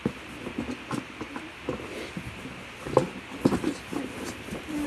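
Scattered light taps, clicks and rustles of small objects being handled, with a couple of louder knocks about three seconds in.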